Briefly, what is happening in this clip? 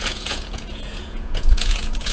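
Foil wrappers of 2016-17 Panini Donruss Optic basketball card packs crinkling and rustling as they are handled and torn open, in irregular bursts with small clicks of cards being handled.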